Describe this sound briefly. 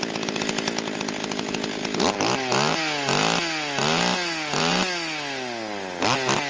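Stihl 020 two-stroke chainsaw engine running while its carburettor's high and low mixture screws are adjusted.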